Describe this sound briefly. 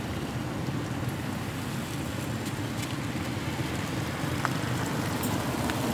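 Motorbikes and cars driving slowly through floodwater on a road, engines running and tyres sloshing and splashing through the water as each one passes.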